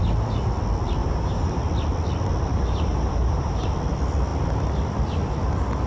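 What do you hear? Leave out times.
Outdoor summer ambience: a steady high-pitched insect trill, with short chirps scattered through and a low background rumble.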